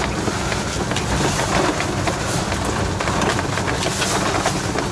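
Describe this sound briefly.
A small kei truck driving, heard from inside the cab: a steady engine drone with frequent rattles and knocks from the cab over the rough road. The engine pitch rises a couple of times as it speeds up.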